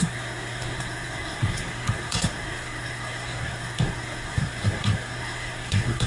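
Computer keyboard keystrokes and clicks, about ten of them scattered irregularly, over a faint steady low hum.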